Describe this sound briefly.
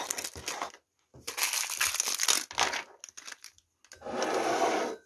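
Thin plastic packaging crinkling and rustling in repeated short bursts as it is handled and opened.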